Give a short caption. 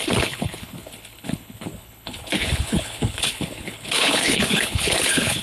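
Oil palm fronds being cut with a long-pole harvesting sickle.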